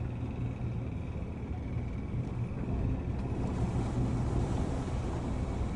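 Boat engine running steadily with a low hum, heard on board over wind and water, a little louder and hissier from about three and a half seconds in.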